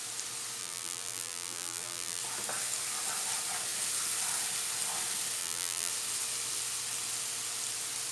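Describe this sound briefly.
Garlic-ginger paste sizzling steadily in hot oil in a non-stick pan.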